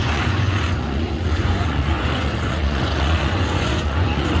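Several Ultra4 off-road race cars' engines running together as they climb a rock section, a steady low rumble under a wash of engine and tyre noise.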